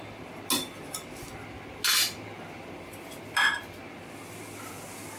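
Steel kitchen utensils and bowls clinking three times, short knocks about a second and a half apart, the middle one the longest, with a faint tick after the first.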